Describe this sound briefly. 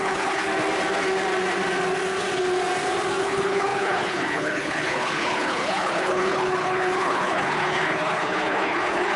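Several Mod Lite dirt-track race cars' engines running together at low speed, a steady drone of overlapping engine notes whose pitches waver slightly as individual cars ease on and off the throttle.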